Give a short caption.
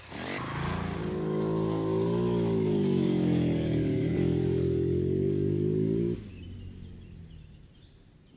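Hero Xpulse 200 single-cylinder motorcycle engine revving hard, pitch rising and falling with the throttle during a powerslide on dirt.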